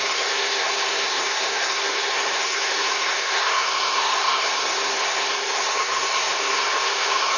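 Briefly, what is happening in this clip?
Small handheld vacuum running steadily, its motor holding one even whine, as dust and dirt are cleared from a concrete wall crack before repair.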